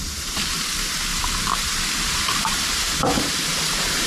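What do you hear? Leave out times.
Coloured foam fizzing up out of clear tumblers as liquid is poured onto a white powder in each one. It makes a steady hiss that grows as more tumblers foam.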